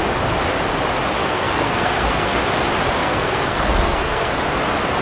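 Steady, even rush of ocean surf on the shore.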